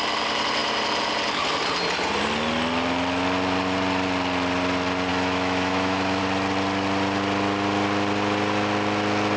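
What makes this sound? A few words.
lawn mower engine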